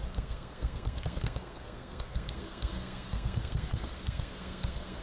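Computer keyboard keys pressed over and over, a run of light, irregular clicks, as slides are paged back one after another.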